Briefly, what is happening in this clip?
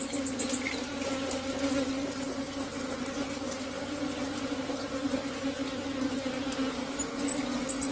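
Honey bees buzzing in a steady, many-voiced hum around an opened hive.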